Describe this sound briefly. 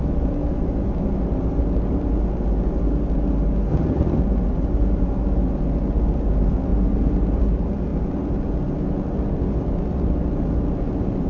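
Several front-loading washing machines running at once, their sounds layered into a loud, steady machine drone with a deep rumble and a constant hum that never changes.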